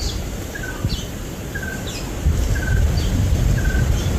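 A bird calling over and over, a short two-part call repeated about once a second, over a low rumble.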